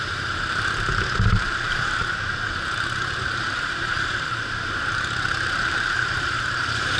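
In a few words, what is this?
motorcycle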